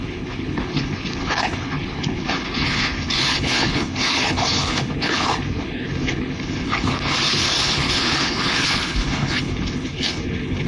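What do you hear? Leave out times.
Utility knife slitting the packing tape on a cardboard box, with cardboard scraping and rubbing as the box is handled and its flaps are pulled open. The scratchy noise comes in irregular bursts, with a few sharp clicks and knocks.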